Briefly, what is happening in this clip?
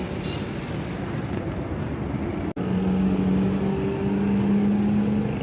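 Street traffic noise, steady and loud.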